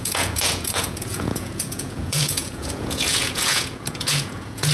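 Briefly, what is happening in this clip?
Hands kneading soft cashew dough on a greased plastic sheet.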